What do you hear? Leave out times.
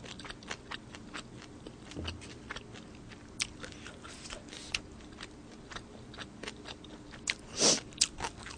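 Close-miked eating sounds of a person chewing and biting food from a Korean bossam meal of boiled pork, kimchi and buckwheat noodles.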